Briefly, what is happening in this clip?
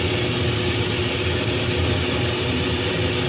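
Glassblowing bench torch burning with a steady hiss while borosilicate tubing is heated and rolled in the flame.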